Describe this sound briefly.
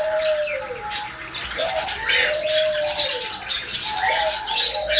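A pair of sun conures during mating.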